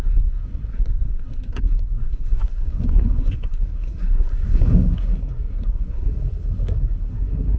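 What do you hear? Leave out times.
A car's steady low engine and road rumble heard from inside the cabin while driving slowly.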